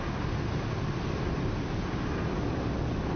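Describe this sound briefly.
Churning wake thrown up by the car ferry John H's propellers: a loud, steady rush of foaming water, with wind on the microphone.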